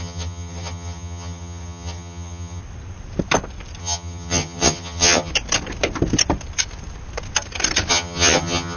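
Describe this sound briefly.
Irregular metallic clinks, knocks and clatters of small metal parts and tools being handled, over a faint steady high whine.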